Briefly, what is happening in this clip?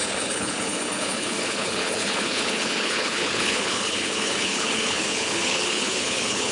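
Eurocopter AS555 Fennec helicopter starting up on the ground.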